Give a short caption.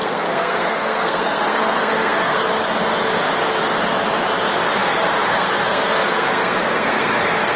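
Gas-fired tower corn dryer running: its large burner fans blow a steady rush of air over a steady low hum.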